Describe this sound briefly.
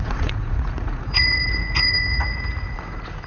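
Chrome dome bicycle bell on the handlebar being rung.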